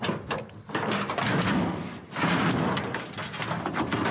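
Stainless steel sink being shifted and scraped against other scrap metal, with rattling and knocks.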